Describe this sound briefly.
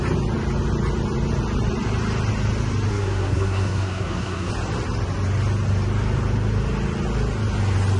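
Small open-sided cart's engine droning steadily as it drives, with wind and road noise.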